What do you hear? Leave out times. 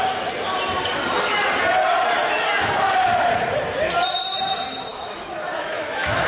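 Basketball dribbled and bouncing on a hardwood gym court during play, mixed with players' voices echoing in the large gym.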